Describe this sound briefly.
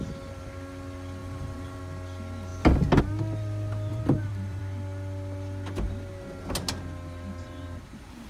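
Peugeot 207 CC's electric folding hard-top closing.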